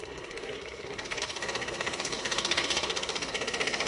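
Scroll saw running, its fine blade moving rapidly up and down with a fast, even pulse as it cuts a wavy scalloped edge into a plywood puzzle panel. The cutting grows louder and brighter about a second in.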